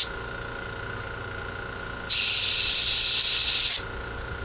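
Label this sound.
air blow gun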